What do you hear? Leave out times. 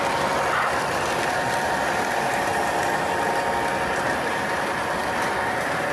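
Model trains running on a layout: a steady mechanical whir of the motors and wheels on the rails, slowly getting quieter as the passenger train moves away.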